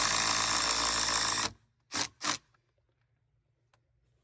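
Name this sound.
impact driver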